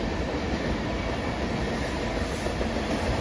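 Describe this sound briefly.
BNSF freight train's tank cars and autorack rolling past: a steady rumble of steel wheels on rail, with no horn or engine standing out.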